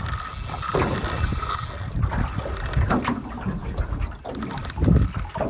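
Spinning reel's drag buzzing as a hooked fish pulls line off against it, most steady in the first couple of seconds, then more broken.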